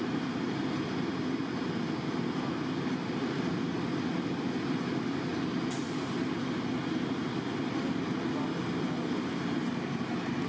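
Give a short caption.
Steady, unchanging low rumble of idling heavy vehicles and machinery.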